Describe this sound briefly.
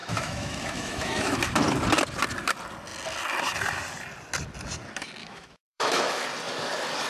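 Skateboard wheels rolling over rough pavement, broken by sharp clacks of the board popping and landing.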